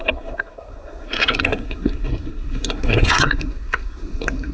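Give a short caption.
Lake water lapping against an action camera at the waterline.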